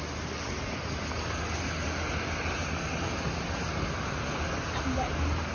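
Steady outdoor background noise: an even hiss with a low hum underneath, growing slightly louder toward the end.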